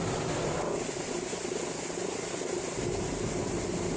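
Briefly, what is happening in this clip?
Automatic car wash heard from inside the car: water and foam spraying and running over the windshield and body, over the steady drone of the wash machinery.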